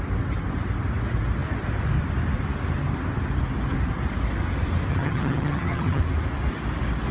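City street noise: a steady low rumble of road traffic.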